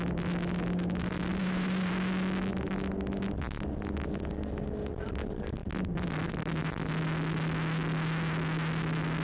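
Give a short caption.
Fiat Cinquecento 1.1 four-cylinder rally engine with a tuned ECU, driven hard and heard from inside the cabin: held at high revs for long stretches, with a few quick rises and drops in pitch at gear changes and lifts. Loud road and wind noise runs underneath.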